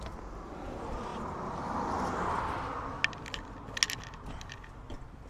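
Folding steel-framed camp cot being handled as it is unfolded and tipped down: a swelling rustle, then a few sharp metallic clicks, the loudest about three and a half seconds in.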